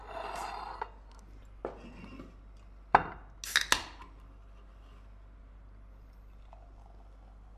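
Metal cutlery scraping and clinking on a ceramic plate as a piece of steak is cut: a short scrape, then a few sharp clinks, the loudest about two and a half to three and a half seconds in.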